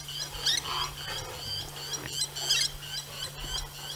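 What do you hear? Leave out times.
Lapwing alarm calling.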